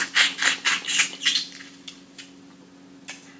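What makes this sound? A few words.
crawfish shells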